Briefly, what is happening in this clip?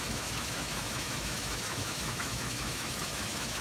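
Super Cone SP500 cone crusher running at about 800 rpm while crushing a feed of rock: a loud, steady mechanical din with a dense, grainy rattle of stones.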